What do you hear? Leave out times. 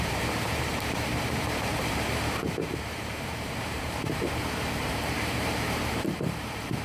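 Light irregular taps and scrapes of a plastic welding iron's hot foot working over a melted polyethylene weld bead, over steady background noise.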